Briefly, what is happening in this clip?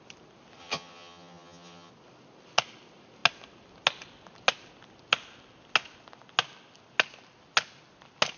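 Small axe chopping at the branches of a fallen tree.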